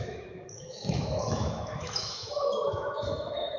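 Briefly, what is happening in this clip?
Basketball bouncing repeatedly on a hardwood gym floor as a player dribbles, the thuds echoing in the large gym, with voices in the background.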